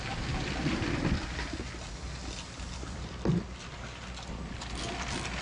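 Remote-control LEGO passenger train running on plastic track: a small electric motor whirring and wheels rattling over the track joints, with a sharp knock about three seconds in.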